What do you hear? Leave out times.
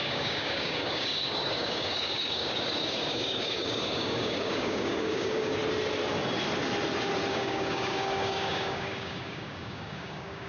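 Turkish Airlines Boeing 777-300ER's twin GE90 turbofans on final approach at low power. A jet roar grows steadily louder, with a high whine and tones sliding down in pitch as the aircraft passes close by.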